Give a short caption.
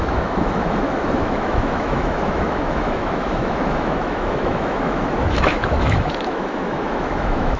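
Steady rush of flowing river water.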